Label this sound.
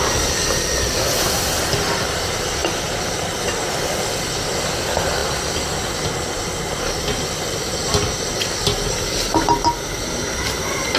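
cooking pot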